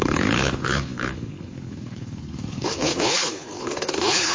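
Dirt bike engine revved hard in sharp bursts, its pitch climbing in the first second and then rising and falling quickly several times near the end, as in roosting mud with the rear tyre.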